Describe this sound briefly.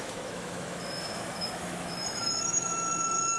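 Stainless-steel passenger cars of a Cuyahoga Valley Scenic Railroad train rolling past close by, with a loud, steady sound of steel wheels on rail.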